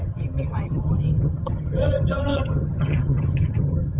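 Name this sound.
voices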